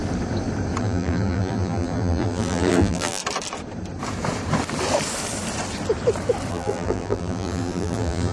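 Steady rushing noise of a small boat on the water, dipping briefly about three and a half seconds in. A little past the middle comes a quick run of about six short, squeaky chirps.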